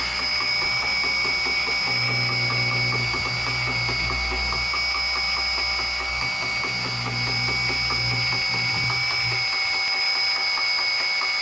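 Walking-cube robot's electric motor running under power: a steady high-pitched whine with a fast, even mechanical ticking. A low hum stops about nine and a half seconds in.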